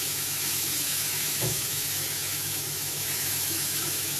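Mushrooms, onions and green chillies sizzling steadily in oil in a non-stick frying pan as a wooden spatula stirs them, with two short knocks of the spatula against the pan, about one and a half seconds in and near the end.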